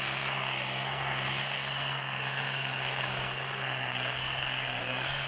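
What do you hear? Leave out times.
Turbocharged International Harvester diesel farm tractor pulling a weighted sled at full load, its engine giving a loud, steady drone.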